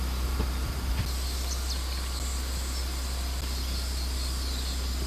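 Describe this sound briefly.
Outdoor ambience.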